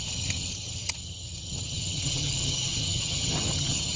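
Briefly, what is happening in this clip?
Football jersey burning in a fire.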